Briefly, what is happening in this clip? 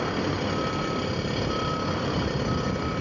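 Cat 330D L hydraulic excavator's diesel engine running under load as it digs and swings.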